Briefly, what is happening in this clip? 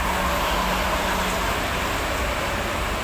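Heavy toll-road traffic: buses, trucks and cars passing close by in a steady rush of tyre and engine noise.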